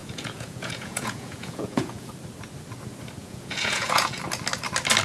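A long decorative statue chain clinking as it is threaded and dragged around the statue base: scattered light clinks, then a denser rattle of links from a little under four seconds in.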